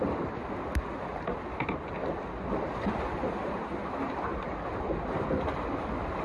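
Wind buffeting the microphone, a steady low rumbling rush, with a sharp click about half a second in and two lighter knocks soon after.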